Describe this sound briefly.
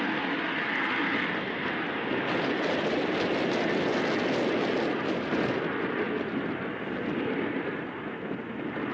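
F-22 Raptor's jet engines at high power as the fighter climbs away after takeoff: a loud, steady rushing noise.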